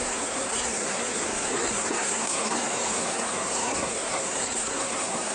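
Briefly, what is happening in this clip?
Steady rush of flowing stream water.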